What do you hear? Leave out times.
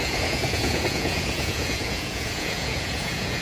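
Container freight wagons rolling past at speed, a steady rumble and clatter of wheels on rail with some high-pitched wheel squeal.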